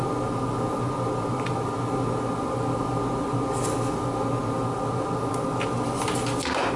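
Steady low electrical hum of room tone, with a few faint ticks of a hot glue gun and a wooden model kit being handled, and one short louder scuffle about six and a half seconds in.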